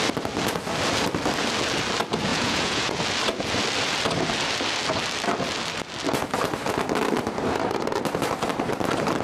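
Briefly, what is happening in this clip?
Aerial fireworks shells bursting in a dense, rapid barrage of bangs and crackling.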